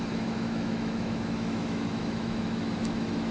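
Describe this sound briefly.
A steady low mechanical hum, like a fan or air-conditioning unit running, with a few faint clicks.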